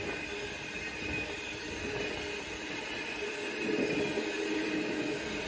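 Sydney Trains electric train moving through the station, a continuous rolling rumble with steady whining tones, growing a little louder about three and a half seconds in.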